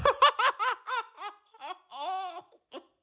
Sound effects > Human sounds and actions
Clown Laugh 03
Evil clown laugh
clown, evil, joker, laugh